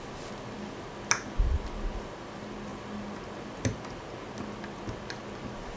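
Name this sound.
towel holder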